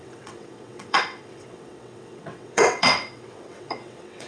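Small dishes knocking against a stainless steel stand-mixer bowl as ingredients are tipped in: one clink about a second in, then a quick pair near the three-second mark, each with a brief metallic ring.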